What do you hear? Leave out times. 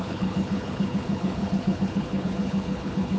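Air-duct cleaning machine running steadily: a loud, fast-pulsing low drone with a thin high whine over it.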